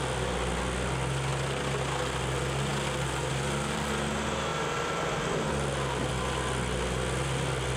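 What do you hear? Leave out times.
Carlton 7015 stump grinder running under load as its cutter wheel grinds a stump into chips.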